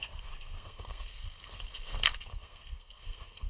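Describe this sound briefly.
Mountain bike being ridden over a cross-country dirt trail: a constant low rumble with many small rattles and clicks as the bike jolts over the ground.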